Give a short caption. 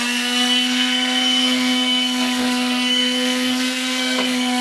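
Handheld electric palm sander running steadily against bare, paint-stripped wood: a constant motor hum over a gritty sanding hiss.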